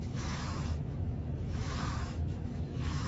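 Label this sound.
pet brush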